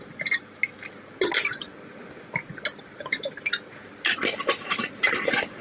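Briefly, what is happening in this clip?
Glass bottle handled and drunk from over a video call: scattered short knocks and clinks.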